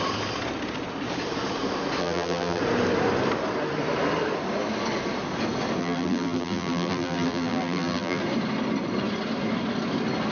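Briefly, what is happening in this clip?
1930s vintage Lisbon tramcar running along its rails, a steady running noise of the wheels and car in motion.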